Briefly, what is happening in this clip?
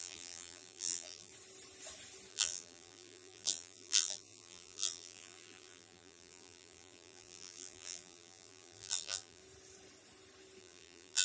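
Spinach stir-frying in a metal wok, sizzling with a steady hiss.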